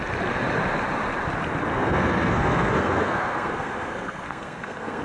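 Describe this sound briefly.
Ocean waves washing in and breaking.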